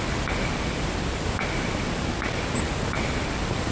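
Lit fuse burning down, giving about five faint, sharp crackles spread unevenly over a quiet hiss.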